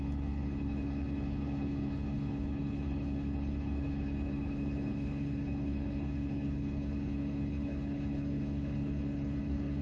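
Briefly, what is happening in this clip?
Steady cabin drone of an Airbus A320-family airliner's turbofan engines at climb power just after takeoff, heard from a window seat beside the engine: several steady low hums under a constant rush and a faint high whine.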